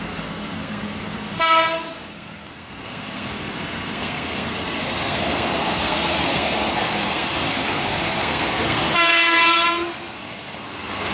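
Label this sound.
train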